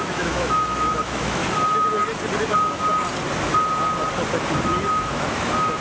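Reversing alarm of a Caterpillar 740 articulated dump truck beeping steadily, about one beep a second, as it backs up, with the truck's engine running. Under it is the constant rush of the flooded river.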